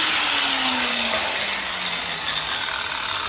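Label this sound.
angle grinder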